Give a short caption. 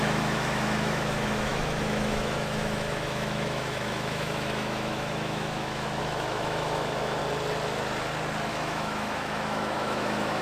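Engine of a Stiga ride-on lawn mower running on fresh oil and a new oil filter, a test run after the oil change.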